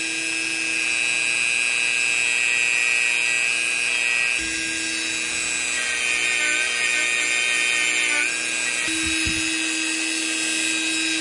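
Dremel rotary tool with a small wire brush running at speed, a steady high whine, as it brushes out the inside of a pocket knife's frame and the backs of its springs. The whine shifts slightly in pitch a few times as the brush is worked in.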